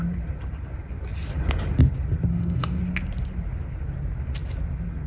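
Small clicks and taps of craft tools and paper being handled on a desk, with one sharp tap about two seconds in.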